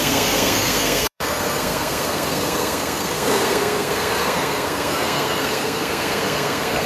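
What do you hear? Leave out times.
Aluminium-plastic recycling machinery running: a loud, steady rush and hum from the crushing and grinding equipment.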